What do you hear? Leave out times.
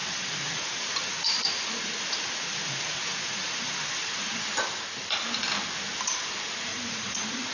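A metal spoon clinking and scraping against a small glass bowl and jars while thick sauce pastes are scooped out.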